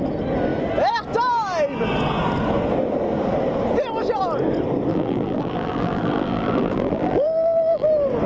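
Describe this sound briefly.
Onboard sound of a B&M inverted roller coaster train running on nylon wheels through its layout: a steady rush of wind and track roar, with riders yelling several times, rising and falling in pitch.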